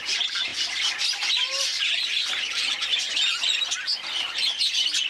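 A flock of budgerigars chattering, with many overlapping chirps and warbles.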